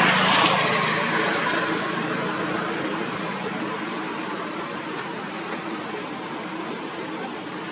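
Rushing noise of a passing vehicle, loudest about half a second in and then fading away steadily.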